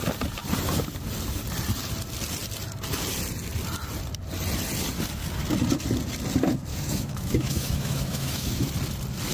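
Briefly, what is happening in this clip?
Plastic trash bags rustling and crinkling as they are handled and shifted inside a dumpster, with many short crackles.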